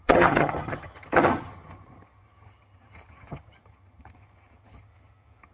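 Heavy pounding on a wooden door: three hard blows about a second apart, each leaving a rattle of the door and its latch in the frame, then faint rustling and small knocks.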